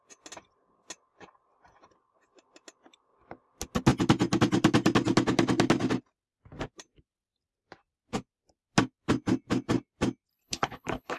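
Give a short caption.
Hammer tapping a new ball bearing onto a vacuum cleaner motor's armature shaft through a metal drift: quick runs of sharp metallic taps, with single knocks between them.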